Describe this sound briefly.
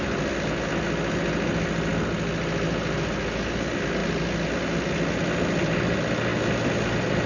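The 2.25-litre indirect-injection diesel engine of a 1983 Land Rover Series III running steadily as the vehicle drives, with a tractor-like sound.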